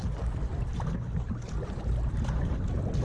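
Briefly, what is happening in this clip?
Paddle blades splashing into the water on alternate sides as a racing kayak is paddled hard, with water rushing along the hull and wind buffeting the microphone.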